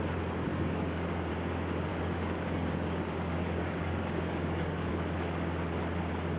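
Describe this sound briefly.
Small tiller-steered outboard motor running at a steady speed under way, a constant drone with even engine tones over a hiss of rushing air and water.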